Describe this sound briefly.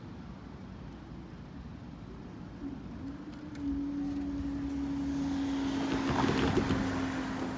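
Northern Class 195 diesel multiple unit passing over the level crossing.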